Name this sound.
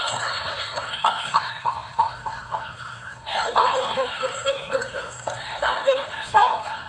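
laughter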